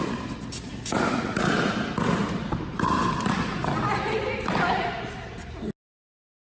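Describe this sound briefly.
Pickleball rallies.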